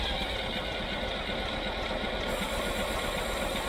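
Electric starter motor cranking an old Escorts tractor's three-cylinder diesel engine, a steady churning with a thin whine over it. The engine turns over well but does not fire, because diesel is not reaching the injectors.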